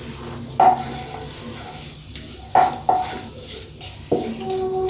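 Slit green cardamom pods sizzling lightly in hot ghee in a non-stick kadai, while a wooden spatula stirs them, knocking against the pan several times; each knock leaves the pan ringing briefly.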